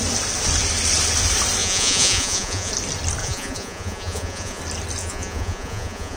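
A glass of water poured into a kadhai of fried potatoes and masala, splashing for about two and a half seconds, then fading to faint scattered crackles as the water settles in the pan.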